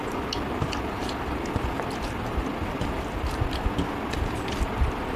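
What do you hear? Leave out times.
Fingers mixing rice and fish curry on a metal plate, with scattered small clicks against the plate and soft eating sounds.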